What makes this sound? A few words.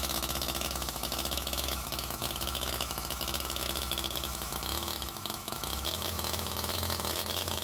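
model engine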